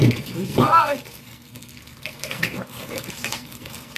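Hands handling a metal collectible soda can and packaging: a dull knock just after the start, then scattered light clicks and rustles. A brief vocal sound comes about a second in.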